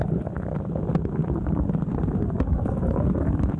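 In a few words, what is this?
underwater ambience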